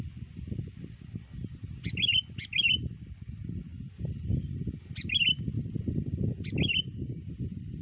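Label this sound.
bulbul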